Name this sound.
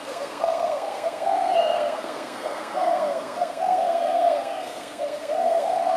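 dove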